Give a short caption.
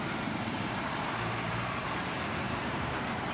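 Busy street traffic: motorcycle and car engines running and passing.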